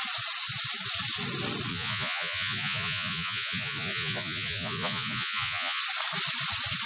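Masala-coated whole fish sizzling in hot coconut oil in a frying pan as the pieces are laid in; a steady, loud frying sizzle.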